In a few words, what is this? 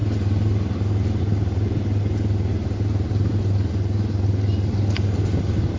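ATV engine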